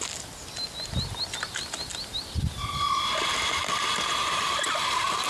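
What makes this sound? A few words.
RC loader motor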